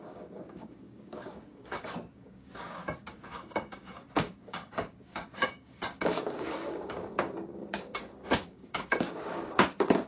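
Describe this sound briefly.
Steel tire irons clinking and scraping as they pry at the base of a heavy steel gun safe, with golf balls knocking on a wood-laminate floor. Quick sharp clicks and knocks throughout.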